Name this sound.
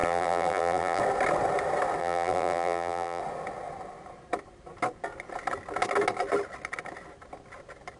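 race car engine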